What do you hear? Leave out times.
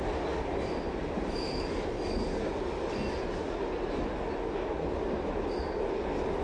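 Inside an R62A subway car.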